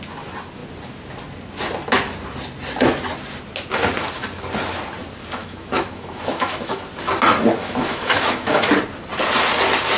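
A cardboard shipping box being cut open with a knife: sharp knocks and scrapes of the blade and hands on the taped cardboard. In the last few seconds the flaps are pulled back and the plastic wrapping inside rustles.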